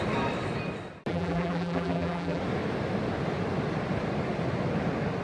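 Steady rush of breaking ocean surf mixed with wind, briefly fading out about a second in and cutting straight back in.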